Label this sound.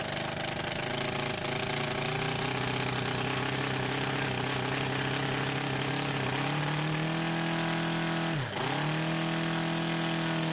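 model aircraft engine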